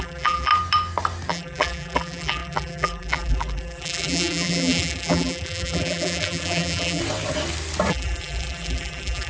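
Diced red onion frying in olive oil in a nonstick pan, stirred with a wooden spoon. About a dozen sharp wooden-spoon taps come in the first few seconds, then a steady sizzle sets in about four seconds in, with the odd knock of the spoon.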